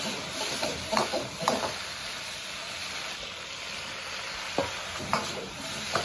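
Green beans sizzling in hot oil and bean paste in a wok as they are stir-fried. The metal wok ladle scrapes and knocks against the wok a few times.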